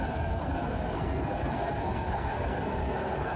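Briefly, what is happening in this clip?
A freight train of open coal wagons passing close by, hauled by a PKP ET22 electric locomotive at its head. The rumble and clatter of the wagons' wheels on the rails run steadily throughout.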